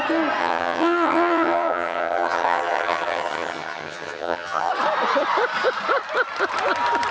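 People talking and calling out among a crowd of spectators, with overlapping voices throughout.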